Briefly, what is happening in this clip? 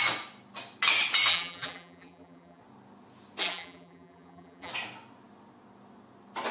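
Cups, glasses and plastic containers clinking and knocking as they are set into a dishwasher's upper wire rack.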